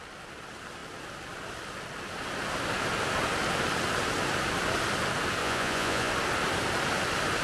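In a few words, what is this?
rain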